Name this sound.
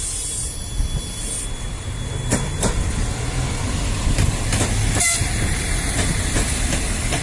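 diesel railcar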